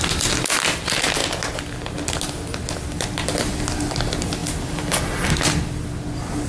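Plastic dubbing package (Hareline Ice Dub) crinkling as it is handled and opened to pull out a pinch of dubbing: a dense run of crackles in the first couple of seconds, then scattered lighter ones.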